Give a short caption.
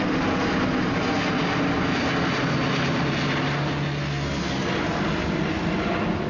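Airliner engines at takeoff power as the plane departs, their tones falling in pitch as it passes. The roar holds for most of the stretch.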